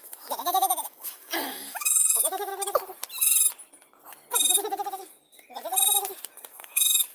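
Young goat kids bleating over and over, a string of short calls of under a second each, following one another about every second.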